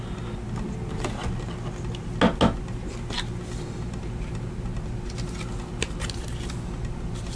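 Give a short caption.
Trading cards handled and flipped through by hand.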